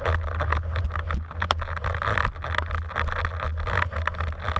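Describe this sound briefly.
Wind buffeting a mast-mounted camera's microphone on a windsurfer planing over choppy sea: a steady low rumble with rushing water and frequent short slaps and spatters of chop and spray.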